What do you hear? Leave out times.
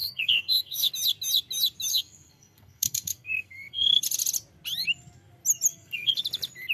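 A caged hill blue flycatcher singing vigorously in a fast, varied stream of whistled slurs, chirps and trills, broken by short rattling buzzes.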